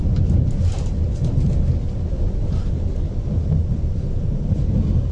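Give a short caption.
Vande Bharat (Train 18) electric trainset running at full speed: a loud, steady low rumble heard from inside the coach, with a couple of sharp clicks from the wheels on the track.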